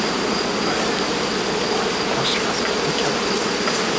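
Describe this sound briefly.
Honeybees from an opened hive buzzing in a steady drone around the frames of comb being lifted out.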